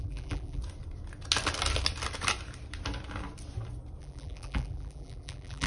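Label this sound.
shuffling cards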